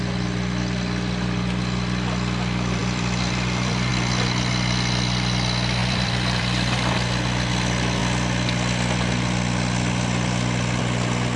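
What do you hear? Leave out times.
1999 John Deere 35ZTS mini excavator's diesel engine running steadily, with its cooling fan turning. The fan is now properly driven by a new crankshaft pulley, and the engine stays barely warm.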